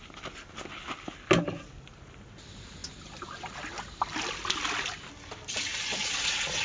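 Liquid being poured from a steel plate into a large metal pot of marinated chicken: a splashing trickle that builds over the second half and runs steadily near the end. A single sharp knock, the loudest sound, comes about one and a half seconds in.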